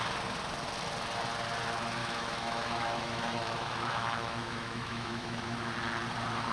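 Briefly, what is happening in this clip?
Sikorsky S-76 air-ambulance helicopter running on the ground with its rotors turning: a steady rush of turbine and rotor noise.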